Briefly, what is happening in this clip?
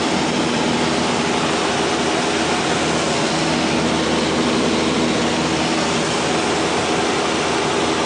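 Steady, loud cabin noise of a 1960s four-seat light airplane in flight: the engine and propeller drone under a constant rush of air.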